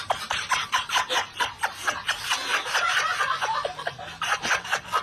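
A man laughing hard in a fast, even run of short bursts, about five a second.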